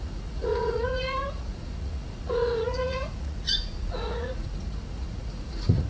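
Domestic cat meowing three times, each call short and rising slightly in pitch. A brief high click comes just before the third call, and a soft thump near the end.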